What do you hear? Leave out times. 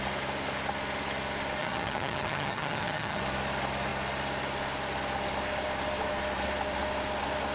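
Heavy earthmoving machine's diesel engine running steadily, with a thin whine over the engine note.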